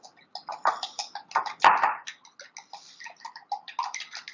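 Two eggs being beaten with a fork in a small glass bowl: rapid, irregular clicking of the fork against the glass, with one louder knock about two seconds in.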